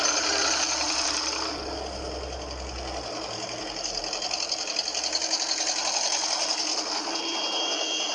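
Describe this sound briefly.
Diesel farm tractor engines running in convoy, a steady fast mechanical clatter.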